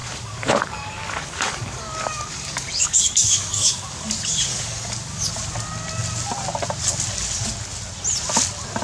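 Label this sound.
animal calls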